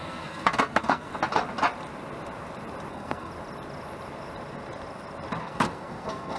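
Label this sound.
traffic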